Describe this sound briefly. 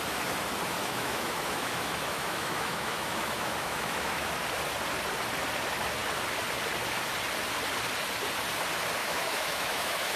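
Small waterfalls pouring into a hot spring pool: a steady, even rush of splashing water.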